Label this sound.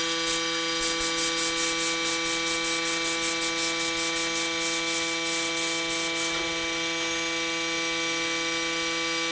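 mains hum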